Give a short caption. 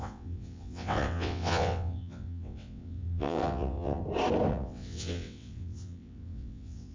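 Slime packed with small flat square pieces being squeezed, lifted and stretched by hand, giving irregular crunching and crackling bursts.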